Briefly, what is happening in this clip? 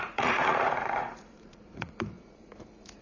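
Metal spoon clinking and scraping against ceramic dishes as sliced cucumber is moved into a bowl.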